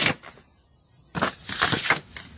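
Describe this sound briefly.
Paper inserts rustling and sliding against a plastic Blu-ray case as they are handled, among many sharp plastic clicks and taps.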